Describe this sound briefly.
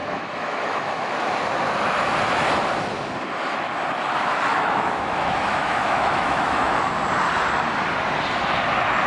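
Steady motorway traffic: tyre noise and engines of lorries and cars passing below, swelling and easing as vehicles go by.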